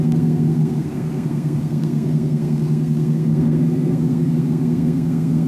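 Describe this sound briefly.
Brabus S69's twin-turbo V12 running steadily at low revs.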